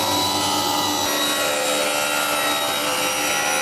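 Sliding-table circular saw running at a steady pitch with a constant whine while crosscutting a plank clamped to its carriage.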